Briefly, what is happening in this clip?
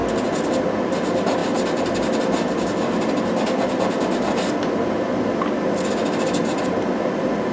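Pastel pencil scratching across paper in short, repeated hatching strokes, at times in quick runs.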